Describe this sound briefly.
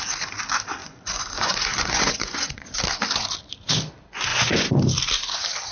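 Tailor's shears cutting through pattern paper in a run of short, uneven snips, with the paper rustling as it is turned.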